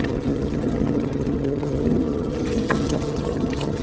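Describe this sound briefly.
iScooter iX5 electric scooter's 800 W motor whining at a steady, slightly wavering pitch while riding a rough dirt track, over a bed of tyre noise and occasional knocks and rattles from the bumps.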